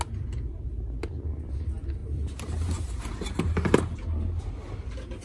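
Light clicks and knocks of a hard plastic blister pack of piping tips and a metal muffin tin being handled, over a low steady hum; the loudest knocks come about two and a half to three and a half seconds in.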